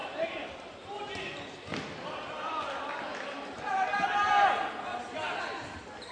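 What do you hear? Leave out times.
A futsal ball being kicked and bouncing on the wooden floor of a sports hall, with short knocks among shouts and calls from players and spectators.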